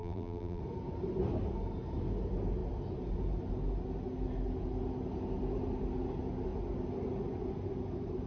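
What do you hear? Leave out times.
Dubai Metro Green Line train running between stations, heard from inside the carriage.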